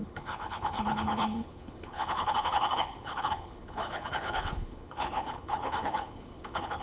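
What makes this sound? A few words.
file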